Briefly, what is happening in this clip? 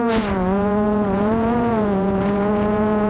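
Brushless motors and 8x4.5 propellers of a QAV400 quadcopter running in flight, heard from its onboard camera: a steady, loud buzzing whine whose pitch wavers slightly with throttle.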